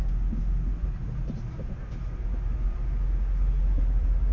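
Steady low rumble of a moving passenger train heard from inside the carriage, easing briefly about one and a half seconds in.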